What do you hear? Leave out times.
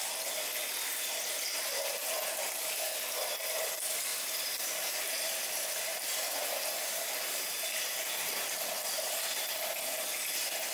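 Wet, sudsy shampoo scrub at a salon shampoo basin: fingers working through lathered hair make faint squelching crackles over a steady, water-like hiss.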